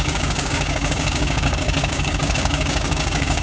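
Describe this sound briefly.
A steam traction engine hauling a Scammell Junior Constructor lorry. The sound is a steady mechanical hum and rumble with no breaks.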